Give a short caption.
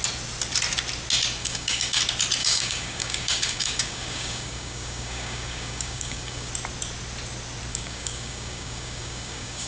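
Computer keyboard typing in quick, irregular runs of keystrokes.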